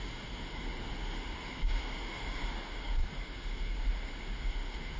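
Ocean surf breaking and washing in the shallows, with wind buffeting the microphone. Two brief thumps come about two and three seconds in.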